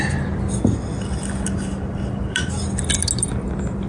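A single sharp clink against a glass beaker about two and a half seconds in, followed by a few faint light ticks, as small metal test strips are lifted out of the water, over a faint steady hum.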